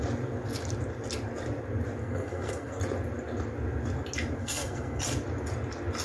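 A person chewing food close to the microphone, with a handful of short, wet mouth clicks at irregular times over a low steady hum.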